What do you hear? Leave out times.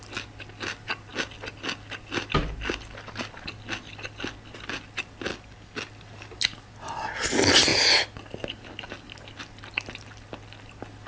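Close-miked chewing of spoonfuls of curry rice: a steady run of wet mouth clicks and smacks.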